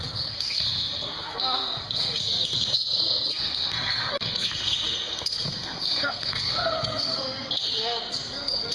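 Basketball game sounds in a large gym: a ball bouncing on the hardwood court, sneakers squeaking in short chirps, and players calling out.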